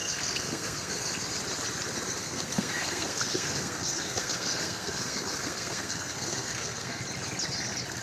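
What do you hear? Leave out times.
Small boat engine running steadily, heard at a distance over open-air river ambience.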